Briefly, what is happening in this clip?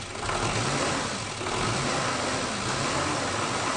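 Nissan Patrol 3.3-litre naturally aspirated six-cylinder diesel engine running, its revs rising and falling several times as the throttle is worked.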